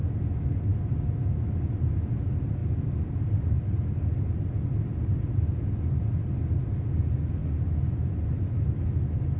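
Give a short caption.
Airliner cabin noise in flight: a steady deep rumble of engines and airflow, with a faint thin hum that comes and goes.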